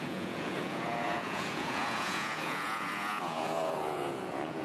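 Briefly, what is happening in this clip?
Motocross bike engines revving up and down through the gears as the bikes ride round a dirt track, the pitch rising and falling again and again; a Honda CR125 two-stroke is among them.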